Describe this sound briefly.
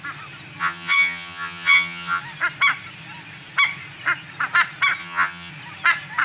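Ross's geese calling.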